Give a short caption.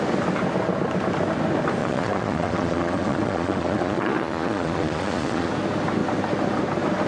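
Tracked hydraulic excavators working in rock spoil.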